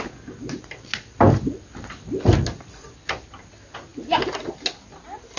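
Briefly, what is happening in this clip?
Scattered knocks, thumps and clicks of wood.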